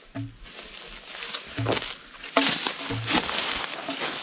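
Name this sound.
footsteps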